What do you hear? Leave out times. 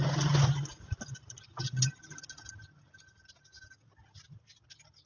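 Light metallic clicks and scrapes of small valve-train parts being handled and set on the cylinder head.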